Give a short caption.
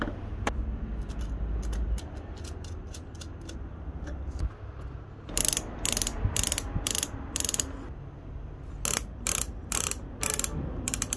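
Hand tools on small metal parts: crimping pliers and pliers clicking and scraping as a wire's ring terminal is crimped and fastened to the bell's terminal posts.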